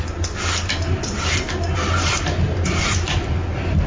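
A blade scraping strips of green skin off a zucchini: a run of faint rasping strokes, about two or three a second, over a low steady hum.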